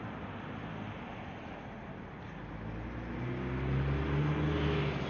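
SUVs of a motorcade driving past over a steady road hum. About three seconds in, one passes close, its engine note swelling and then dropping away near the end.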